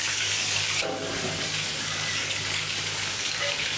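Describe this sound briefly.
Oil sizzling steadily as masala-coated pearl spot fish (karimeen) fry in coconut oil in a pan.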